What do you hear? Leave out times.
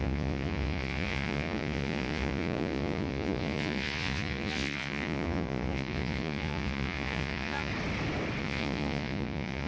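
Steady wind buffeting the microphone, with small waves washing in over a pebble shore in a few swells of hiss.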